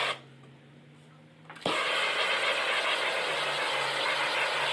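Propane shrink-wrap heat gun running with a loud, steady rushing hiss that shuts off just after the start, leaving a low hum. About two seconds in it relights with a sharp click and runs again.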